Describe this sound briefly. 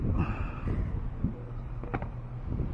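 Car battery being slid forward and lifted out of its tray, scraping and knocking.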